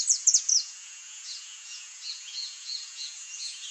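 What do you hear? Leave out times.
Saffron finch singing.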